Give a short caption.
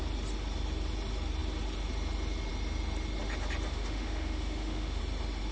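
A coin scratching the latex coating off a lottery scratch-off ticket in short bouts, over a steady low rumble.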